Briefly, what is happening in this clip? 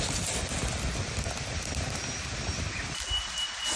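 Small twig fire crackling, with scattered sharp pops over a low outdoor rumble.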